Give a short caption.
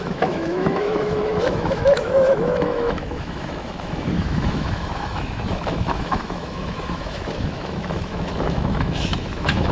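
Specialized Turbo Levo electric mountain bike riding down a dirt forest trail: a steady rumble of tyres on dirt and leaf litter, with frequent knocks and rattles from the bike over bumps.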